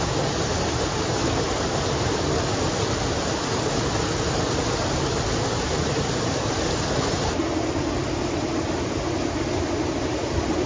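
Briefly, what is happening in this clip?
Steady rush of flowing stream water, even and unbroken.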